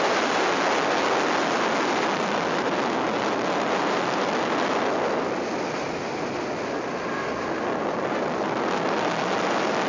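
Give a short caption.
Subaru WRX at speed on a race circuit.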